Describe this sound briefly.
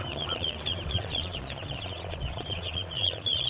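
A brood of muscovy ducklings peeping without a break.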